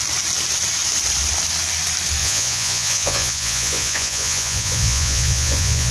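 Shredded bamboo-shoot filling frying in oil in a wok: a steady sizzle with a few faint taps. A low rumble comes in about four and a half seconds in.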